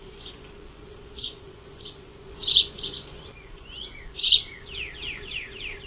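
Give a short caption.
Sparrows chirping.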